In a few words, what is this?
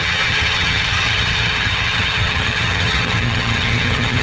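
race car engine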